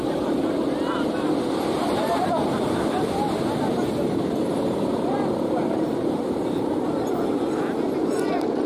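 A steady, droning hum from large Balinese kites flying overhead, the sound of their hummers in the wind, with a crowd of voices calling and shouting over it.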